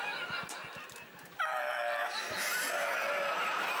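Two men laughing hysterically. It ebbs briefly, then breaks out again about one and a half seconds in as loud, high-pitched cackling.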